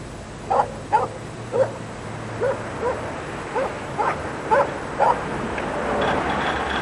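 A dog barking: a run of about a dozen short, sharp barks over some five seconds, then stopping.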